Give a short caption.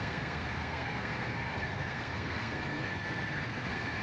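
Steady running noise inside a passenger train carriage at speed: an even rumble and rushing with a faint high whine, unchanging throughout.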